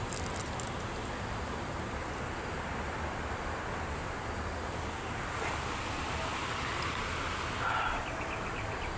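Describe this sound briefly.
Steady background hum of distant road traffic, with a few light clicks from handling the fishing line and reel.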